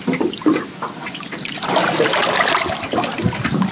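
Water at the surface trickling and splashing close by, with irregular small crackles.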